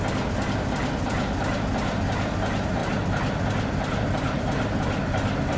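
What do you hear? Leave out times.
Diesel shunting locomotive's engine running steadily as it moves slowly up to the turntable.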